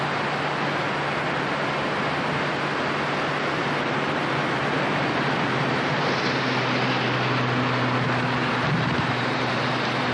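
Steady outdoor rushing background noise with a faint low hum, swelling louder and brighter for about two seconds just past the middle.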